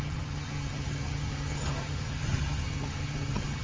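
Steady electrical mains hum from a microphone and sound system between spoken phrases, with one brief low bump about two and a half seconds in.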